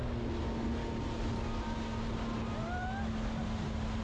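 Jet ski engine running steadily at speed, with wind buffeting the microphone and rushing water spray.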